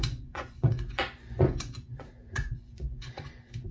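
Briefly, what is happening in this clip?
Irregular metal clicks and clinks of a valve spring compressor being fitted and worked on a 1943 Gravely Model L cast-iron cylinder, compressing an exhaust valve spring to free the keepers.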